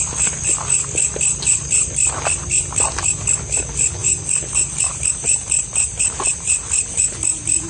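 A cricket chirping in a steady, even rhythm, several chirps a second. Faint low voices come in near the end.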